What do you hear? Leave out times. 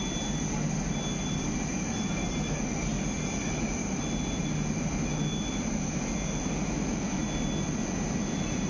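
Moscow Metro train running on its rails with a steady rumble.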